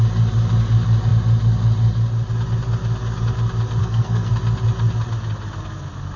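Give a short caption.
Laverda M304 combine harvester running steadily, with its engine and unloading auger pouring grain into a trailer.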